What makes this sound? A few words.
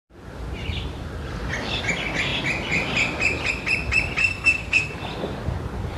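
bird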